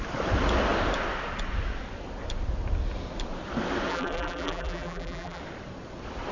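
Small river waves lapping on a gravel bank, in soft swells about every three seconds. Wind rumbles on the microphone through the first half.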